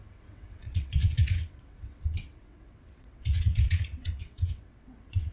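Typing on a computer keyboard in several short bursts of keystrokes, the first starting a little over half a second in, with brief pauses between.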